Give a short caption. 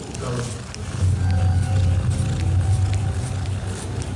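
Maine Coon kitten purring right against the microphone while licking skin.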